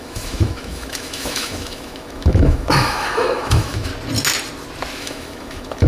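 Heavy plastic-cased lithium polymer battery packs being stacked and shifted on a laminate countertop: a few hard knocks and clatters, loudest a little under two and a half seconds in and again near the end.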